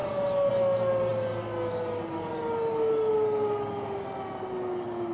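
Bell 505 JetRanger X's turbine engine spooling down after switch-off, heard from inside the cabin: a steady whine falling slowly and evenly in pitch.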